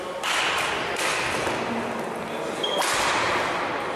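Badminton rackets striking a shuttlecock in a short rally: three sharp cracks, about half a second in, just over a second in and about three seconds in, echoing in a large sports hall.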